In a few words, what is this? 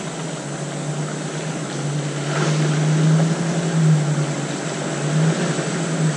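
SUV engine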